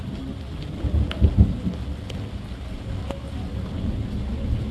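Thunder rumbling, loudest about one and a half seconds in, over steady falling rain with a few sharp drip ticks.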